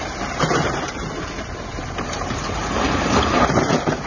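Bulldozer at work: its diesel engine running as a low rumble under irregular crunching and knocking of dirt and stone being pushed.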